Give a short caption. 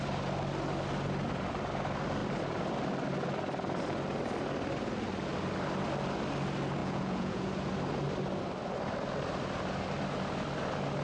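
Two AgustaWestland Apache AH1 attack helicopters hovering and manoeuvring low, their main rotors and twin Rolls-Royce Turbomeca RTM322 turboshaft engines making a loud, steady rotor drone.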